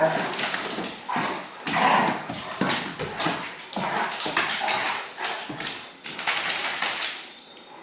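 Great Dane and Rhodesian Ridgeback puppies play-fighting: an irregular run of rough dog play noises and scuffling, with claws clattering on a wooden floor. It dies down near the end.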